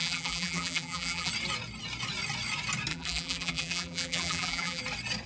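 Wire whisk stirring a milk, sugar and cornstarch mixture in a stainless steel saucepan: a steady run of quick light metal clinks and scrapes against the pan.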